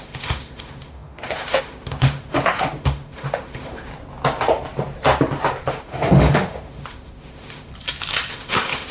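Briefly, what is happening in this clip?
Hands unwrapping a box of hockey card packs and tearing open the foil packs: irregular crinkling and tearing of plastic and foil wrapping, with sharp taps as packs are handled and set down.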